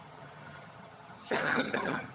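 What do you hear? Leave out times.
A man coughing: quiet room tone.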